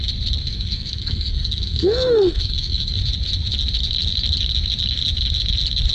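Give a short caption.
Steady, high-pitched, finely pulsing night chorus of calling animals at a lakeshore in spring.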